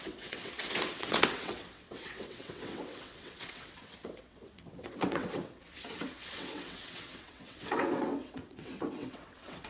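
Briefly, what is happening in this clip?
Plastic bubble wrap crinkling and rustling as it is pulled off a boxed vinyl figure, in irregular spells with a few sharper crackles.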